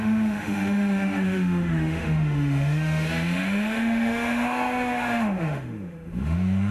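Nissan Patrol off-road trial vehicle's engine revving hard under load in mud, its pitch rising and falling. About five and a half seconds in it drops sharply almost to idle, then climbs again.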